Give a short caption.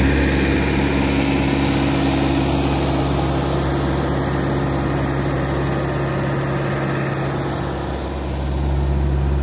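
JCB skid steer's diesel engine running steadily as the machine drives along.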